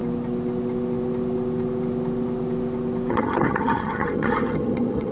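Farberware air fryer's fan motor running with a steady hum of a few even tones. A single sharp knock and some brief clatter come about three and a half seconds in.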